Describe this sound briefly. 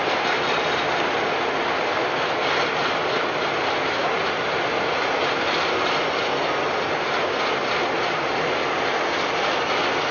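Ammann AP240 pneumatic-tyre roller running steadily as it creeps forward over the base course, a constant diesel engine and drive noise.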